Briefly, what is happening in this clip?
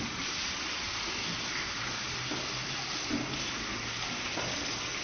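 Water running steadily, a continuous rushing hiss under a low steady hum, in a wet pig pen.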